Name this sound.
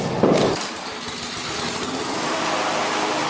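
lawn mower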